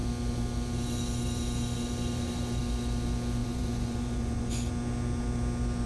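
Steady electrical hum. A faint high hiss comes in for a couple of seconds, and a single short click follows about four seconds in, as an air-hose coupling is worked onto the cylinder's water-jacket test fitting.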